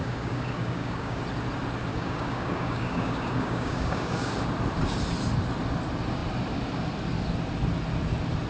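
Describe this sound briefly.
Steady low hum of a vehicle engine running.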